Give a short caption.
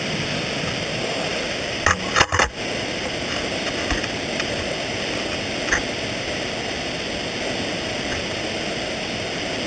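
Dry-tooling ice axe picks knocking and scraping on rock, carried straight up the shaft to the camera mounted on it.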